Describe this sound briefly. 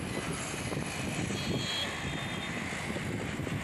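Steady city road traffic: the mixed rumble of passing cars, motor scooters and buses, with a few brief high-pitched tones now and then.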